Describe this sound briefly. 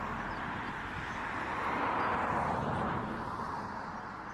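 A passing vehicle on a road.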